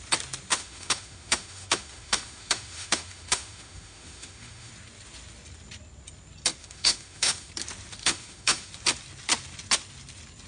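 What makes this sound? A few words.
chopping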